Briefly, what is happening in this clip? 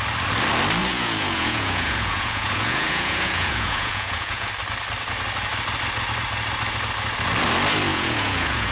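Ducati Monster 620's air-cooled L-twin engine through a Termignoni carbon silencer. A few clicks come first.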